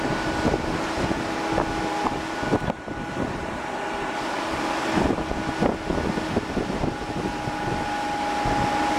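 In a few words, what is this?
crane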